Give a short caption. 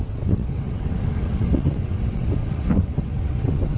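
Bus engine running and road noise as the bus drives along.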